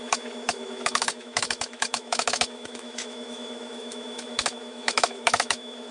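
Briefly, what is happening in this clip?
Pneumatic staple gun fired in quick runs, each staple a sharp snap into corrugated cardboard, in clusters of several shots with short pauses between.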